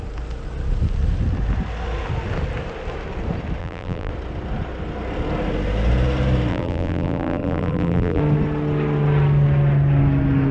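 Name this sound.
truck engine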